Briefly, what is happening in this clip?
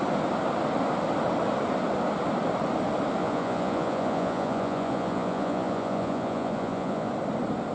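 River water pouring over a low weir.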